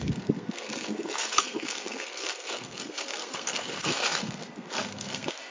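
Plastic packaging crinkling and rustling as a new tripod is unwrapped by hand, an irregular run of crackles.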